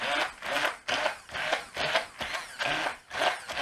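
Stick blender puréeing boiled rutabaga cubes in a pot. The sound comes in surges about twice a second as the blender is worked down into the chunks.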